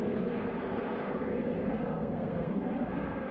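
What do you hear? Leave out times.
A pair of BAC Strikemaster jets flying past, their Rolls-Royce Viper turbojets whining and roaring.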